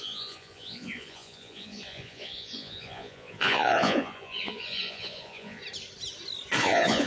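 Gray langur giving two short, harsh, cough-like barks about three seconds apart, each with a falling pitch. Small birds chirp faintly in between.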